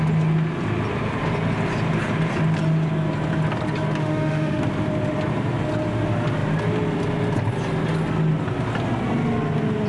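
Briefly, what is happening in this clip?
Massey Ferguson tractor running under way, heard from inside the cab: a steady engine note with transmission and cab noise.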